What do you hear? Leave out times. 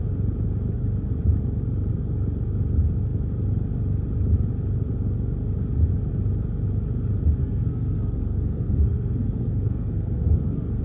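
Low steady rumble inside a car cabin.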